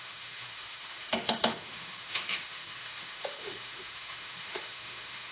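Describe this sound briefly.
T-bone steaks frying in a pan on the stove, a steady sizzling hiss.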